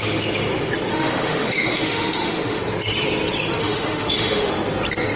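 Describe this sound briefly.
Badminton rally in a sports hall.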